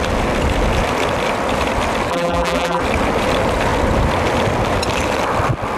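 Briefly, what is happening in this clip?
Steady rush of wind over the microphone, mixed with bicycle tyres rolling on asphalt, while cycling along at speed.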